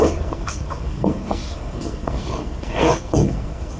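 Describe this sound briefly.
Hand-held razor-blade scraper pressed hard against a car windscreen, scraping under a holographic registration sticker to lift it and its adhesive off the glass. Short, irregular scratchy strokes.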